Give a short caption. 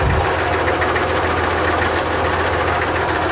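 Tractor engine running steadily with an even, rapid knocking beat as the tractor moves slowly.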